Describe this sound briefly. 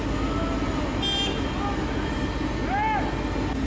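Diesel engines of road-paving machinery (asphalt rollers, a paver and a dump truck) running steadily.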